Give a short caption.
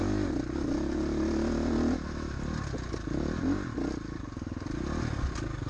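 Off-road motorcycle engine running at changing throttle, its pitch rising and falling. Frequent clattering knocks run through it, from the bike over rough ground.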